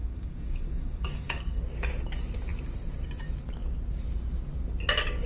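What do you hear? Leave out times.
An eating utensil tapping and clinking against a bowl in scattered light clicks.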